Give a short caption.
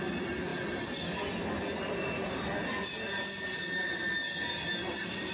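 CSX mixed freight train rolling past on the curve of a wye, its wheel flanges squealing in long, steady high tones that come and go over a continuous rumble of the cars.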